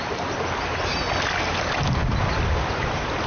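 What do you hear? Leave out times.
Hooked brook trout splashing at the surface of a shallow stream in several separate splashes, over the steady rush of flowing water.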